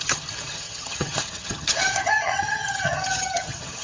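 A rooster crowing once, one long call of nearly two seconds starting about halfway through. Short sharp snaps and leaf rustling come from radishes being pulled out of the soil by hand, the loudest snaps near the start.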